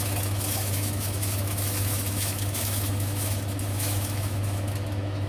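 Coconut-milk stew of cauliflower and corn simmering in a glass-lidded pot, with a patter of small bubbling pops under the lid over a steady low hum.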